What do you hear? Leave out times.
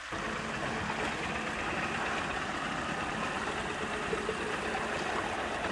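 Shallow creek water running and trickling over rocks.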